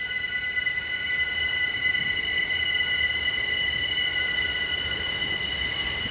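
Subway train's steel wheels squealing on curved track: several steady high-pitched tones held together over a low rumble.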